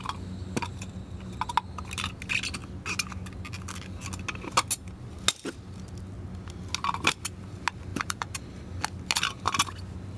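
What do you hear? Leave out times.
Combat boots stomping and grinding an old wall sconce on concrete, its ceramic and metal parts cracking and snapping in many sharp, irregular crunches as it breaks apart.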